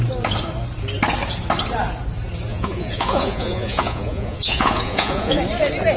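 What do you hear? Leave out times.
A frontón rally: the ball smacks against the front wall, the ground and the players' strikes in a quick, irregular run of sharp cracks.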